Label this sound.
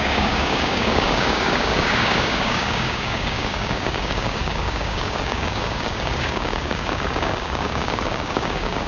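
rain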